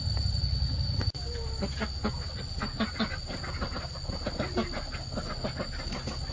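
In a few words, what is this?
chicken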